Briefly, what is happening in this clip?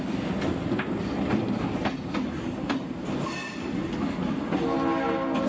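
Caboose rolling along jointed track, with a steady wheel rumble and wheels clicking over the rail joints.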